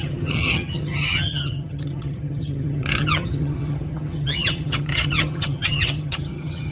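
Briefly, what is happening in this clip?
Alexandrine parakeets squawking.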